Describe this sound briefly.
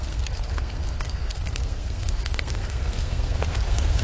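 Wood fire burning, with irregular sharp pops and crackles of the logs over a steady low rumble.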